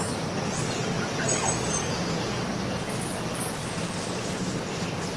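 Steady outdoor background hiss with a few faint, short bird chirps about one and a half seconds in.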